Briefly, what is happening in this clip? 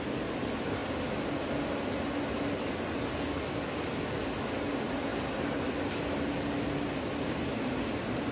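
New York City subway train running, heard from inside the car: a steady rumble with a steady hum under it.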